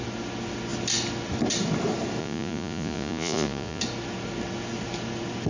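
A needle punching through fabric stretched taut in an embroidery hoop, giving a few sharp pops, and embroidery thread drawn through the fabric with a short rasp about midway, while satin stitches are worked.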